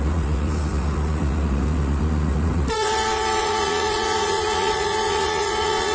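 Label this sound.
train horn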